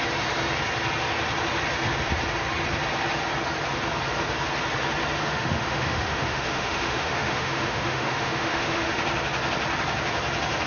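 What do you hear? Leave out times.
Steady machine hum with a constant pitch over a low rumble, like a motor running.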